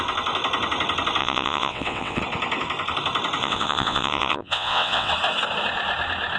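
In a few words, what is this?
motor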